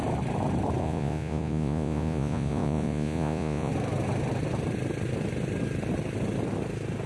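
Motor vehicle engine running steadily at cruising speed, under a steady rush of wind noise on the microphone.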